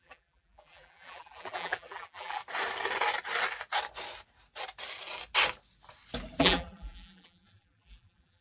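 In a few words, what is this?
paper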